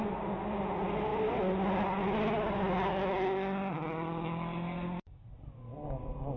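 World Rally Car engine revving hard as the car drives through a forest stage, its pitch stepping down at a gear change about four seconds in. Just after five seconds the engine sound cuts off abruptly, leaving much quieter sound.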